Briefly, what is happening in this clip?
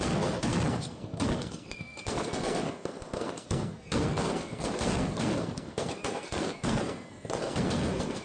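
Mascletà: strings of ground firecrackers going off in a rapid, continuous, very loud barrage of bangs.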